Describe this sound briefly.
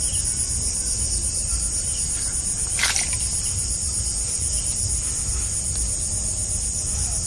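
Steady high-pitched chorus of crickets and other night insects.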